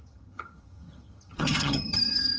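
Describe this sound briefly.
Metal tool work on a rust-seized fuel line fitting at the fuel pump: light clicks and taps.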